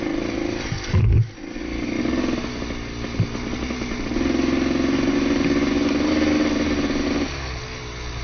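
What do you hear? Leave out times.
Dirt bike engine revving up and down as the bike climbs a rough trail.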